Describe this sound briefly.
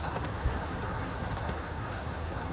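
Snow being packed into a snowball by gloved hands: a few short crunches and taps scattered through, over a steady low background hum.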